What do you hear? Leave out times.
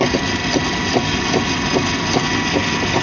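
Plastic LEGO Technic pieces clicking and knocking as they are pressed together by hand.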